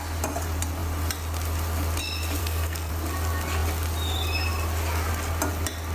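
Minced garlic sizzling in hot oil in a stainless steel frying pan, stirred with a spatula that clicks and scrapes against the pan now and then. A steady low hum runs underneath.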